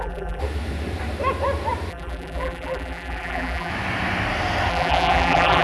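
Short distant animal calls, a few at a time, over a low steady rumble. In the second half a rushing noise of a road vehicle passing swells up and cuts off abruptly near the end.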